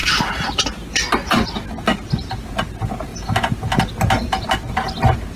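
Small, irregular metallic clicks and scrapes of screws being handled and fitted into the sheet-metal chassis of a Gateway all-in-one desktop, with a sharper click about a second in.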